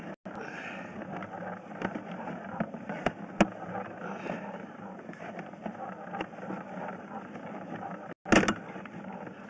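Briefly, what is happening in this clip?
Push-rod cable of a drain inspection camera being hauled back out of the pipe.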